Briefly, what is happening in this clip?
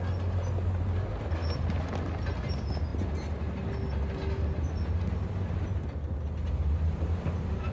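Heavy diesel construction machinery at work.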